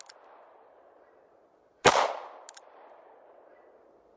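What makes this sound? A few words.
revolver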